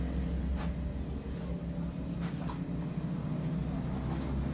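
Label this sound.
shovel, engine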